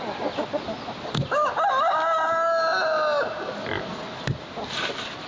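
A rooster crows once, a single drawn-out call of about two seconds that starts near one and a half seconds in. Light knocks and scrapes come from stones being pressed into wet cement.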